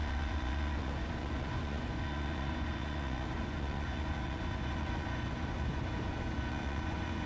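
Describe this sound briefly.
Honda ST1300 Pan European's V4 engine at motorway speed, with wind rumble.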